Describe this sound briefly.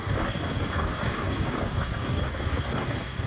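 Steady drone of a boat engine, with wind gusting on the microphone.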